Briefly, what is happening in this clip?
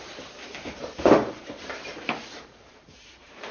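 A cardboard box being handled and opened: scattered rubbing, sliding and scraping of cardboard, with a few sharper knocks.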